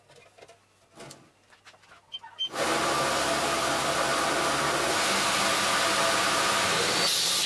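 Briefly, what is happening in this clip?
A few light clicks and knocks.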